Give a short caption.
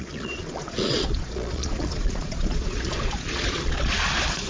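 Water splashing in shallow water.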